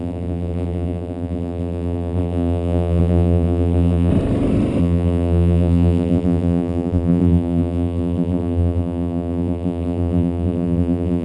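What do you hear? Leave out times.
Suzuki DRZ400S single-cylinder four-stroke engine running under way on a dirt trail.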